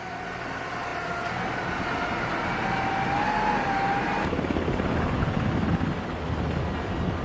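Large forklift engine running as it drives with a heavy load, a steady mechanical noise with a faint, slightly wavering whine over it in the first half. The sound changes abruptly about halfway through and again near the end.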